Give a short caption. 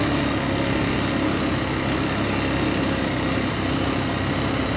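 ATV (quad bike) engines running steadily as the bikes are ridden along a dirt track, a continuous motor hum with rushing noise over it.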